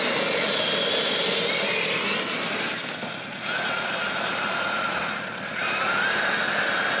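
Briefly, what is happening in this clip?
3D-printed radio-controlled IS-1 model tank driving on grass, running steadily with a mechanical whine.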